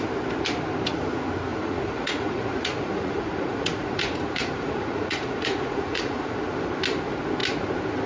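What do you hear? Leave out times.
Magnetic stylus drawing on a Magpad magnetic bead board, pulling small metal beads up into the holes one after another.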